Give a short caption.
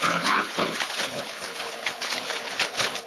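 A litter of young German shepherd puppies whimpering and squeaking, short high calls coming again and again over a constant busy clatter of small clicks and scrabbling.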